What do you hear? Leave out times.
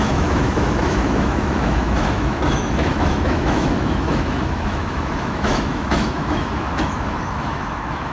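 R62A subway train running past close by.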